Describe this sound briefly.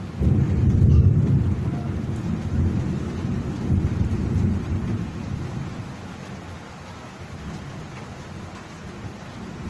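Steady rain with thunder.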